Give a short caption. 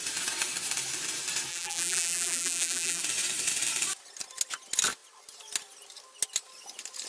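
Electric arc welding on clamped steel plates.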